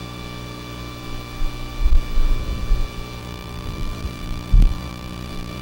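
Steady electrical mains hum from the sound system, with a few dull low bumps about two seconds in and a single sharp knock near five seconds.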